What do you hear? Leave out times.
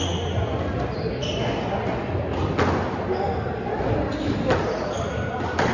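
Squash rally.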